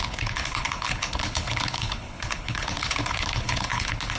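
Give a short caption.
Steady fast typing on a Logitech G915 TKL low-profile mechanical keyboard with tactile switches: a dense stream of key clicks.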